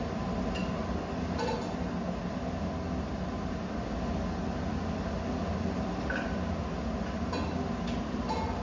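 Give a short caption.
Steady low mechanical hum of running machinery, with a few faint clinks and knocks of parts being handled.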